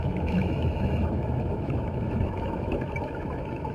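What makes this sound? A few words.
air bubbles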